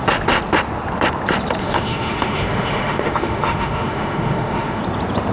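Footsteps crunching on dry leaves and twigs: a quick, irregular run of sharp crunches that stops about two and a half seconds in. A few faint, high bird chirps follow.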